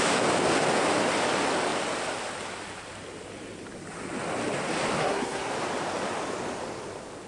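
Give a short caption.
Small sea waves breaking and washing up over a pebble beach.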